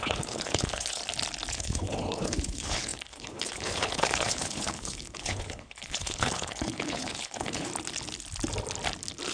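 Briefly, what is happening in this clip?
Close-miked wet, sticky eating sounds of saucy corn-cheese Buldak stir-fried noodles being worked and slurped, with many small clicks and a few short pauses.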